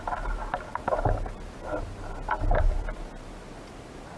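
Underwater handling noise from a spearfisher's gear: irregular sharp clicks and knocks over a low rumble, with a cluster of louder knocks about two and a half seconds in.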